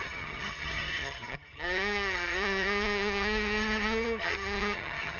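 Suzuki 85cc two-stroke motocross engine running hard under load, its note rising about two seconds in and held high and steady, with a brief break in the sound about one and a half seconds in and short dips near the end, over a steady hiss.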